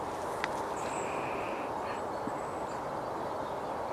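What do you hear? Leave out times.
Small birds chirping now and then over a steady, even hiss of background noise.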